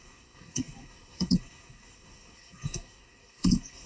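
A few separate computer keyboard keystrokes, short clicks spaced irregularly, with the loudest one near the end.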